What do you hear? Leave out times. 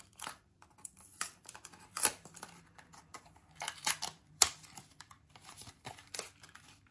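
Cardboard chocolate box handled and opened by hand: scraping and tearing of the paperboard and its opening tab, with sharp taps and clicks, in irregular bursts between quieter gaps.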